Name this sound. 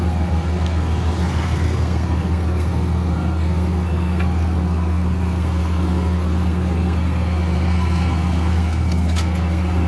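asphalt paver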